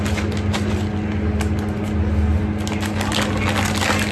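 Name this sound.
crinkling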